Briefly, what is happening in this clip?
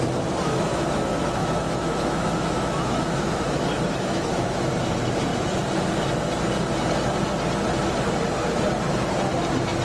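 Multiple tie tamper track machine running steadily at a standstill, a constant engine drone, while its soundproof cover is lowered over the tamping units.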